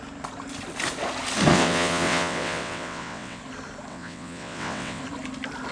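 A person in a wetsuit splashing into river water about one and a half seconds in, followed by water sloshing and lapping around them as they float.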